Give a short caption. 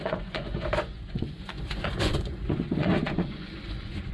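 Irregular knocks and taps of a paintbrush banging epoxy into fibreglass mat laid over a bilge access hatch.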